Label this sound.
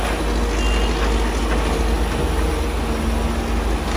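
excavator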